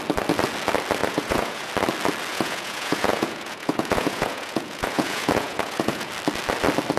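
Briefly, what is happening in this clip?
Ornamental fireworks cakes (sierblokken) firing: a dense, continuous run of rapid shots, pops and crackle with no pause.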